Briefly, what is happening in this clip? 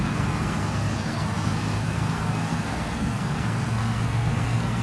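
Outdoor ambience: a steady low hum of distant traffic under a faint hiss.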